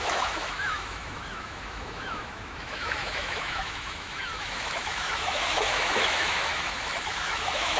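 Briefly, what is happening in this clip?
Ocean surf washing in and out in slow swells.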